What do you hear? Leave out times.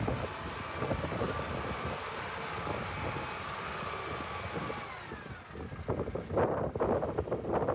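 Diesel engine of a cab tractor with a front loader running as it drives around on gravel, its pitch rising and falling with engine speed. Irregular low rumbles of wind hit the microphone throughout.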